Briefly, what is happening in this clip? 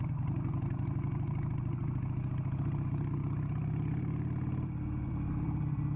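Harley-Davidson V-twin motorcycle engine running steadily while the bike rides a dirt road, heard from on the bike.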